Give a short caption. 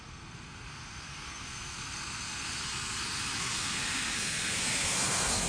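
Jet airliner flying past.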